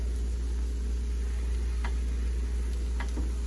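Eggs sizzling faintly on an electric griddle while a plastic spatula scrapes under them, giving a few light clicks against the griddle surface, over a steady low hum.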